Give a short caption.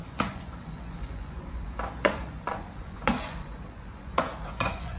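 Metal ladle clinking against the side of a stainless steel pot as pork pieces are stirred in water: a string of about nine sharp, separate clinks, over a steady low hum.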